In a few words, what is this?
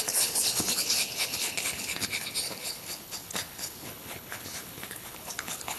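puppy scratching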